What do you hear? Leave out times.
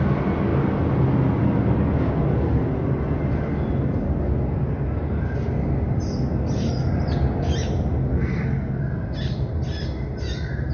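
A baby bird in the nest begging to be fed.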